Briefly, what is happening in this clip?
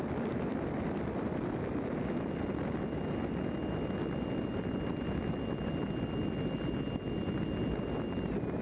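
A 70 mm electric ducted fan jet in flight, heard from a camera on its back: heavy wind rush over the microphone with the fan's thin whine.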